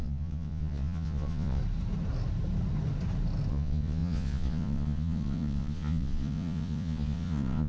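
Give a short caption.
LS-swapped Jeep Wrangler TJ's 5.3 V8 running steadily while crawling a rocky trail, with scattered knocks and rattles as the Jeep jolts over the rocks.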